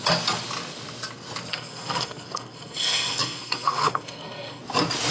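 Handling noise of a Ford Crown Victoria fuel pump assembly being worked up and rotated out of its tight spot: several sharp clicks and knocks of parts bumping, with a brief scrape about two and a half seconds in.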